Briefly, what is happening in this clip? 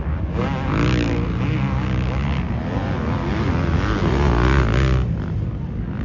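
Motocross bike engines revving hard and easing off as the riders work the throttle around the track.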